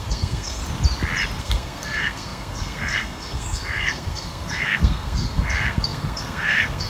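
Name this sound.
duck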